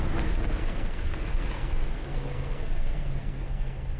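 Two V8 4x4s, a supercharged Range Rover and a twin-turbo Porsche Cayenne, accelerating hard up a slippery wet grass bank. The engines run steadily under load over a spattering hiss of tyres churning through wet mud.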